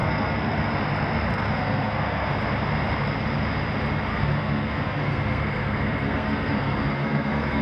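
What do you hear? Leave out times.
The four Rolls-Royce AE 2100D3 turboprop engines of a C-130J Super Hercules running as it taxis: a steady drone with a low, constant propeller hum beneath it.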